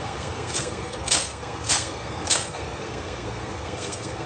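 Long wet hair being flung and flicked through the air to dry it: four quick swishes about half a second apart, over a steady low hum.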